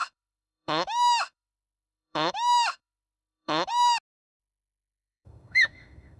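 An animal call repeated four times, about once every one and a half seconds. Each call is high and ringing, rising and then falling in pitch. After a pause comes a single short, sharp, higher-pitched call.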